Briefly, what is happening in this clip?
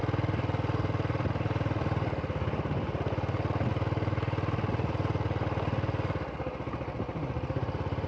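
Motorcycle engine running steadily while riding.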